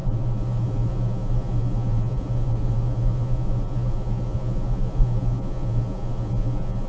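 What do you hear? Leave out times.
A steady low hum with an even haze of noise above it, unchanging throughout, with no speech.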